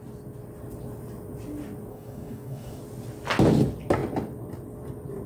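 A single sharp knock about three and a half seconds in, with a smaller one just after, over a faint steady electrical hum: the handling knock of a second load, a heater or fan, being plugged into the inverter during a battery discharge test.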